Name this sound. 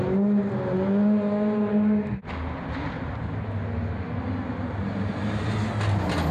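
rally car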